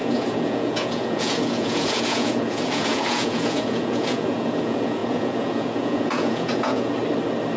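Small objects being handled and set down on a bathroom counter: rustling clicks about one and a half to three and a half seconds in, then a sharp knock about six and a half seconds in and a lighter tap after it, over a steady background hum.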